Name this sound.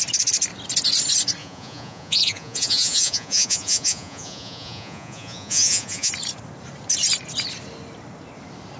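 animal calls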